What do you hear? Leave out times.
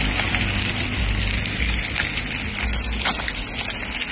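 Fish frying in hot oil in a pan over a wood fire: a steady sizzle with small crackles and a low rumble underneath.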